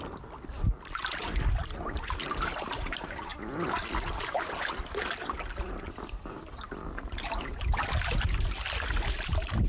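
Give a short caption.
Swimming pool water being splashed and stirred by a person: irregular splashes and trickling, with several sudden louder slaps of water.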